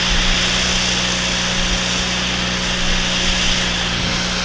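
A steady low hum over an even background hiss, with uneven low rumbles of wind on the microphone.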